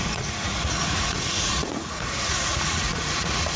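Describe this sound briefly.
Aerial fireworks display.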